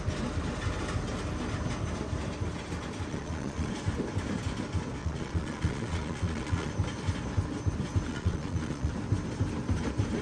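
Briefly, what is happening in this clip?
Jaw crusher running with rocks clattering and cracking between its jaw plates: a loud, continuous clatter of rapid knocks over a low rumble.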